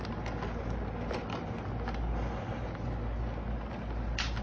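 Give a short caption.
Toy electric train running around its track: a steady low hum and rumble from the motor and wheels.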